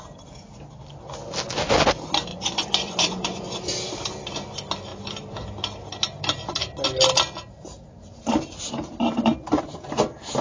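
Wing nut being unscrewed from the metal air cleaner lid on top of the carburettor, with rubbing and scraping. Near the end the lid is worked loose from its housing, with a run of sharp metal clinks and knocks.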